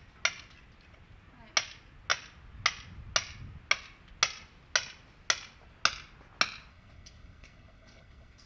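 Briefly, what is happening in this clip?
Hammer striking a chisel to rake old mortar out of a stone wall.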